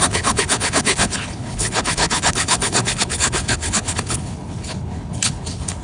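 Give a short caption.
Small blade sawing through a dry, dead wooden branch.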